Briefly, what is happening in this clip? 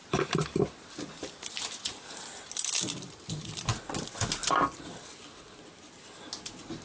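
Tyvek tape being pulled off its roll in repeated rips and pressed around a wooden block, with crinkling of the taped surface and a couple of duller knocks as the block is handled.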